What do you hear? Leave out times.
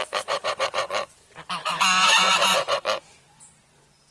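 Domestic geese honking close by: a long honk, a quick run of short honks, another long honk.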